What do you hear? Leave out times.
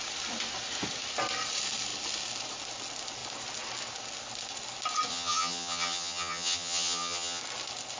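Egg white frying in herbed olive oil in a cast-iron skillet: a steady sizzle.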